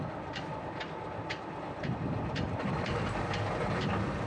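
Mercedes OM636 marine diesel engine being cranked on the starter after the glow plugs are pre-heated, with a rhythmic beat about twice a second; it gets louder about two and a half seconds in as the engine fires. This engine is slow to start.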